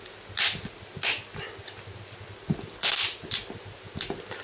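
Plastic back cover of a Samsung Galaxy S4 snapping into place as fingers press around its edges: a series of sharp, irregular clicks, the loudest a close pair about three seconds in.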